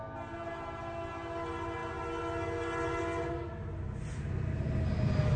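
Train horn sounding one held chord over the low rumble of a moving train. The horn stops about three and a half seconds in, and the train noise builds toward the end.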